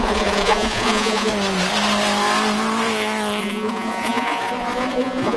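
Citroën Saxo rally car's engine running hard at high revs as the car passes at racing speed. The pitch dips about two seconds in and changes quickly near the end with a gear change.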